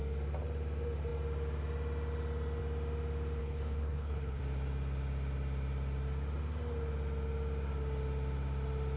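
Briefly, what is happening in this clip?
GEHL 4840 skid steer's diesel engine running steadily, being run after fuel and hydraulic filter changes to purge air from the system. The loader arms are cycled up and down, and the engine note shifts briefly several times as the hydraulics are worked.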